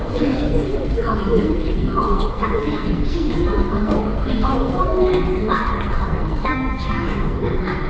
HSR Taoyuan Station, Taiwan - At the station platform
At the station platform, Binaural recordings, Sony PCM D100+ Soundman OKM II